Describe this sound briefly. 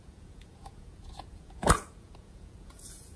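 Close-up handling sounds of plastic wrapping being crinkled, peeled and torn off a lump of red slime material by hand, in sparse clicks and rustly clusters.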